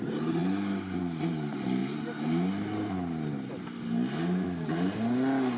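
Suzuki Samurai's engine, loud, revving up and falling back about once a second as the 4x4 works under load through a deep, water-filled mud bog.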